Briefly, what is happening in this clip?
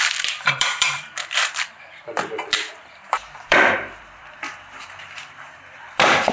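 Coconut being husked on an iron spike: a series of sharp cracks and ripping, tearing sounds as the fibrous husk is levered off in pieces.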